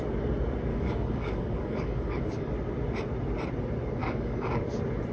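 Pelikan M200 fountain pen's extra-fine, gold-plated steel nib scratching across paper in short, irregular strokes, over a steady low background hum.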